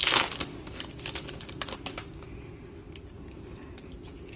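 Foil wrapper of a Panini Crown Royale card pack crinkling loudly as it is torn open, followed by a few faint ticks of the cards being handled over a low hum.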